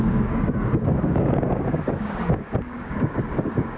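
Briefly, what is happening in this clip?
Car driving on a highway, heard from inside the cabin.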